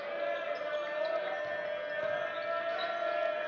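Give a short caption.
A basketball bouncing on a gym floor, with voices echoing in a large hall.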